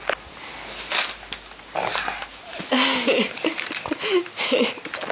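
Small children's breathy vocal sounds: short sniffs, puffs of breath and brief high squeals and giggles, bunched in the second half, with a few small mouth clicks.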